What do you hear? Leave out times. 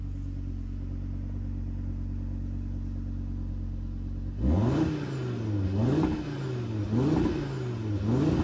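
Audi RS3's 2.5-litre turbocharged five-cylinder engine, breathing through the RS sports exhaust in performance mode, idling steadily.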